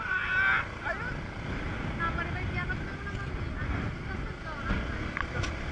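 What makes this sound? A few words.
scooter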